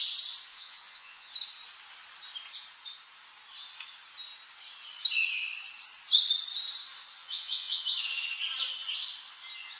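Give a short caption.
A songbird singing about five phrases of rapid, high trills and chirps, with short pauses between them.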